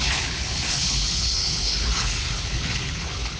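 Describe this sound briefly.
A vehicle driving along a street: a steady low engine and road rumble with street traffic around it.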